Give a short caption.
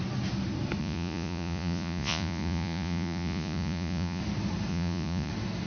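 Steady low mechanical hum.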